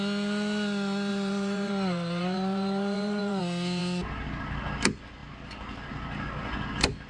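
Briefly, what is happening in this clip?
Chainsaw with a new aggressive chain running at full throttle as it cuts through a log. Its pitch holds steady and dips briefly a few times.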